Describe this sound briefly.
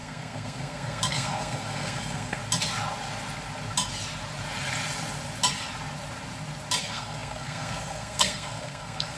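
Metal spatula stirring a simmering sauce in a steel wok over the steady sizzle and bubble of the pan.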